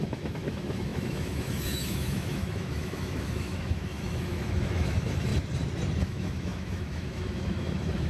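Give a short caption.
Freight train hopper cars rolling past: a loud, steady rumble of steel wheels on rail with a clickety-clack over the rail joints and a faint wheel squeal.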